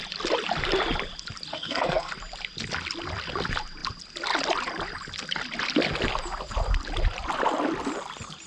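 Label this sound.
kayak paddle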